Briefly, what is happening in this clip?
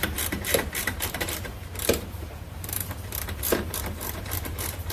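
Hand ratchet wrench clicking in quick runs as bolts are worked loose on a car door hinge, over a steady low hum.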